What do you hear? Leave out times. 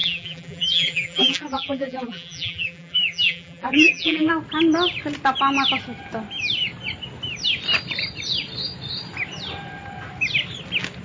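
Young chicks peeping over and over, each peep a short call sliding downward in pitch.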